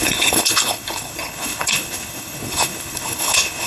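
Crunchy salad being chewed close to the microphone: scattered crisp crunches, with one sharp click about three and a half seconds in.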